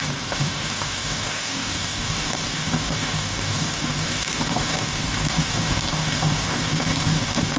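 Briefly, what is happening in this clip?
Wood fire of split birch logs burning in a fireplace, crackling with frequent sharp, irregular pops over a steady hiss.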